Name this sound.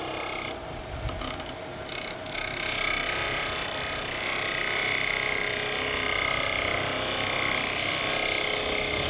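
wood lathe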